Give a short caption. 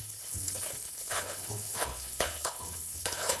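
Eggs sizzling and frying on a hot griddle as they are scrambled. A metal spatula and fork scrape and tap against the griddle surface again and again over a steady hiss.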